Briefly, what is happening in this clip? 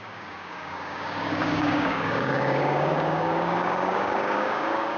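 Sports cars accelerating away one after another, their engines revving up through the gears as they pass close by.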